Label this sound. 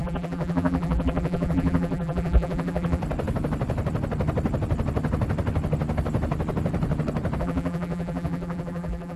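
engine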